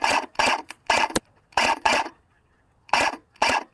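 A person coughing hard and close, about nine short coughs in uneven clusters, with two sharp clicks, one at about one and a half seconds in and one near the end.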